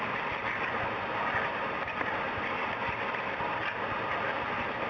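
Steady hiss of a saucepan of thickening potassium nitrate, sugar and glucose syrup mixture cooking on a gas hob, with a spoon stirring and scraping through the thick paste.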